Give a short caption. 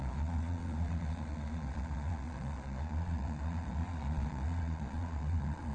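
X1400 industrial multirotor drone hovering, its propellers giving a steady, even hum that holds the same pitch throughout.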